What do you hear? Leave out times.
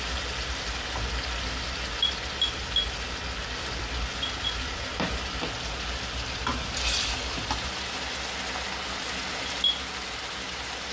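Sliced onions and whole spices sizzling steadily in hot oil in a large pot, with a few short, sharp taps and clinks of utensils against the pot scattered throughout.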